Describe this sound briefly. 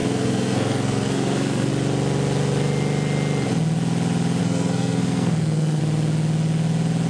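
Twin-turbocharged 427 cu in LSX V8 running at low revs on a chassis dyno, its note shifting slightly a few times.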